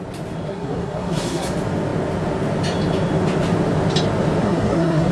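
Steady loud roar of a commercial gas burner firing under a wok, growing a little louder over the first couple of seconds, with a few light metal clinks of utensils.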